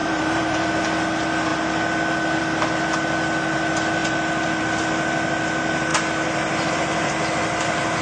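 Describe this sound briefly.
Concrete mixer truck's engine running steadily.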